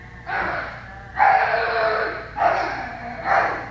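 A person's voice imitating a dog, in four short bursts of wordless noise; the second, starting about one and a half seconds in, is the loudest and longest.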